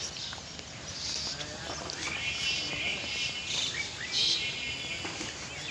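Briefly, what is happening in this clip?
Outdoor garden ambience with birds chirping among the trees, including two stretches of rapid trilling notes.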